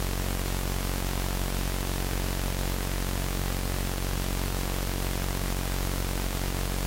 VHS VCR hum C
VHS Hum made in audacity when playing around with frequencies
tape, vcr, 80s, vhs